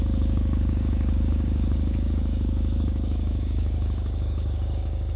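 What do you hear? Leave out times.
Yamaha T-max 500 scooter's parallel-twin engine idling steadily through an aftermarket exhaust silencer.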